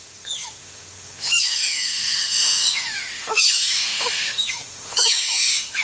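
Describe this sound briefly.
A group of otters calling.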